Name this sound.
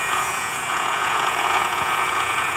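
angle grinder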